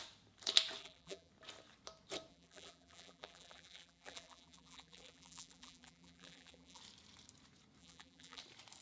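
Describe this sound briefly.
Clear glitter slime being poked, pressed and stretched by hand, giving a string of sharp little clicks, crackles and pops as it is worked.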